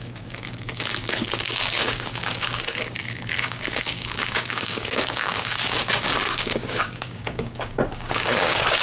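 Plastic wrapping on a pack of card top loaders crinkling and tearing as it is pulled open by hand, in irregular crackles with a sharp click about five seconds in.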